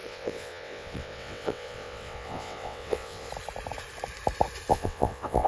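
A cooking spoon knocking and scraping against a metal pot of green bananas as they are stirred: a few single knocks, then a quick run of them about three and a half seconds in, over a steady hiss.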